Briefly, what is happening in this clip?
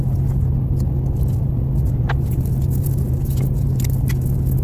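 A small electric machine cleaning a brass clock wheel runs with a steady low hum.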